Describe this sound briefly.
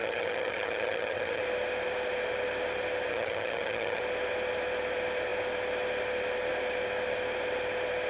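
A steady high hum-whine over hiss, like a small electric motor or fan running.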